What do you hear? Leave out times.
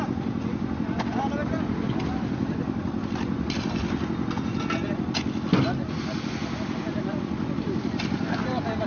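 Construction machinery engine running steadily with a fast, even chug, under distant shouting voices. Shovels and tools knock and scrape on wet concrete.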